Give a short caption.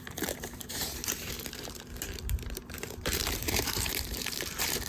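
Plastic shrink wrap being torn and peeled off a VHS tape case, crinkling and crackling, with scattered sharp clicks and snaps.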